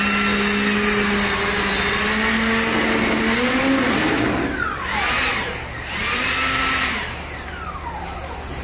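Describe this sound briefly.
Small electric ducted fan on a homemade model hovercraft, running with a steady whine.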